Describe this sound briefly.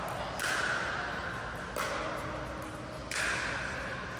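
Pickleball rally.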